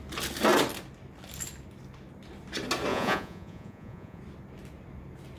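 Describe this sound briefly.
Handling noise from a clear plastic storage box: a few short clacks and rustles as its lid is lifted and pieces are taken out.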